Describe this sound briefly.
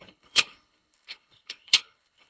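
Kettle-making sounds at a portable gas stove: water poured into a small enamel kettle, with clinks and knocks as the kettle and bottle are handled.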